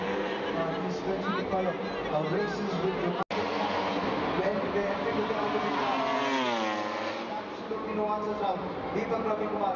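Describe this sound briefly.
Racing engines running at high revs as vehicles pass along the track one after another. Each passes with a falling pitch, and the engines rise again through the gears.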